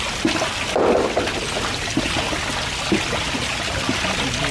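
Rock waterfall spilling steadily into a swimming pool, a continuous trickling pour, with a few short splashes in the water, the loudest about a second in.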